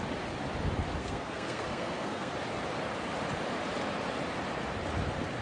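Ocean surf breaking and washing up the beach: a steady rush of waves.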